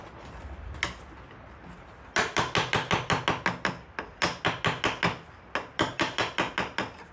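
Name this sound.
woodworking hand tool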